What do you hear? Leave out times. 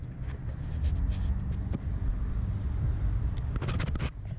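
Handling noise from a camera being moved and set in place.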